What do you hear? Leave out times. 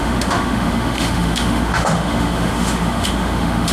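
A steady mechanical hum throughout, with scattered soft clicks and crackles from kubos flatbread being torn and eaten by hand.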